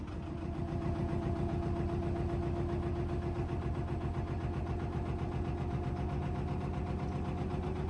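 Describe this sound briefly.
Narrowboat diesel engine running steadily at cruising speed, an even, rhythmic chugging beat.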